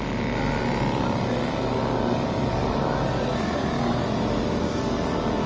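Electric pet grooming clippers running with a steady hum.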